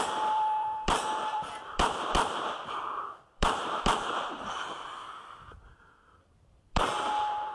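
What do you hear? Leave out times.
A string of about fifteen handgun shots, mostly in quick pairs.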